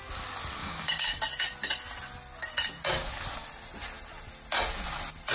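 A metal spoon stirring sliced mushrooms into onions and bell peppers sautéing in olive oil in a pan: several sharp clinks and scrapes of the spoon against the pan over a faint steady sizzle.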